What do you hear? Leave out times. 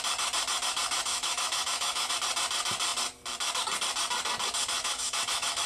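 Spirit box sweeping through radio stations: a steady hiss of radio static chopped into rapid, even pulses.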